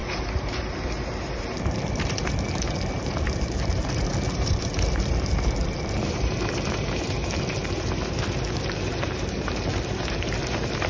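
Hot pot broth simmering and bubbling in a metal pot on a portable cooktop, with a few light clicks of a ladle against the pot.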